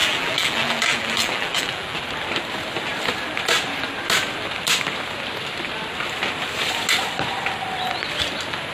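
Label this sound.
machete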